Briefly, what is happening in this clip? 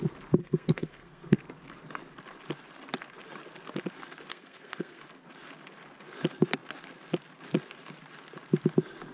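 Mountain bike descending a rough dirt trail.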